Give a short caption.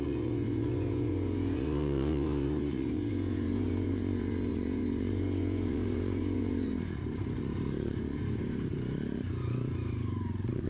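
Off-road trail motorcycle engine running under load as it is ridden, its pitch rising and falling with the throttle.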